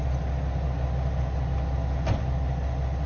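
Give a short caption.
Heavy vehicle's engine running steadily with a low rumble.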